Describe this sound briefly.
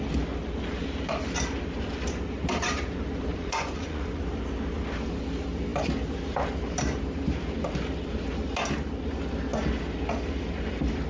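A wooden spoon stirring chicken and broccoli in a ceramic-nonstick skillet, knocking and scraping against the pan at irregular intervals, over a steady low sizzle of the food frying.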